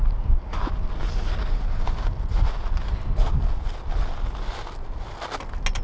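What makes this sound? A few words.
footsteps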